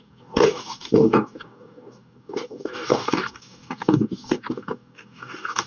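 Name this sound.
cardboard box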